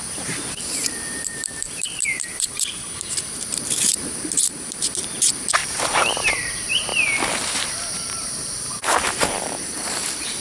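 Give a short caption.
Night insects, crickets, trilling steadily in one high even band.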